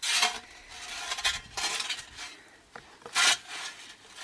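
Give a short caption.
Perforated metal sand recovery boards being handled and shoved into soft sand under a stuck vehicle's wheel: a series of separate scrapes of board on sand and board on board.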